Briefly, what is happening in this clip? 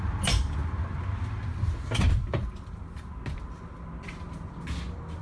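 Steady outdoor background noise with a faint steady hum.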